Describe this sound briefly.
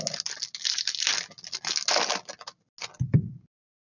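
Foil wrappers of Panini Prizm hobby card packs crinkling and tearing as they are ripped open by hand, in two long stretches of dense crackle with a short pause between.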